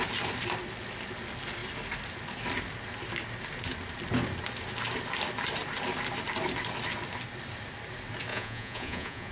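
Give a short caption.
Curd cheese and semolina mixture cooking in a non-stick pan on a gas hob: faint sizzling with scattered small crackles, and a spatula scraping and stirring through it.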